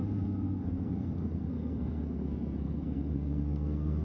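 Yamaha XJ6's inline-four engine running steadily at low road speed, its pitch nearly level, heard from the rider's own bike with road and wind noise.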